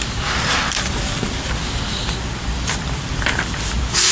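Papers being handled: faint rustling with a few light clicks, then a short, louder rustle of the sheets about four seconds in.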